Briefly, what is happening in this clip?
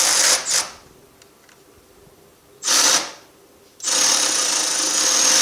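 Milwaukee cordless ratchet running a chassis ground bolt in, in short bursts. There are two quick runs, a brief one.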